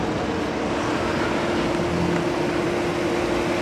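Steady machine hum with one constant mid-pitched tone over an even background hiss.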